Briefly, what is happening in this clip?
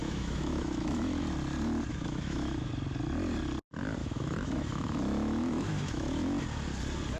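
Dirt bike engine running continuously on an enduro ride, its pitch rising and falling as the throttle opens and closes.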